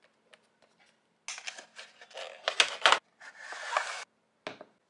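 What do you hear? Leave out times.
Hard plastic items handled close up.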